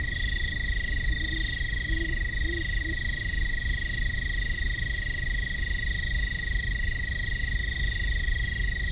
Commercial Township, NJ, USA - insects and owls
Mild temperatures revitalize insect chatter as midnight great horned owls signify territories. An industrial sand plant drones discreetly in the distance.
18 October 2016